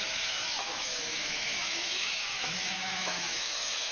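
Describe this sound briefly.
Electric sheep-shearing handpiece running steadily as it cuts wool from a ewe's belly and hind legs.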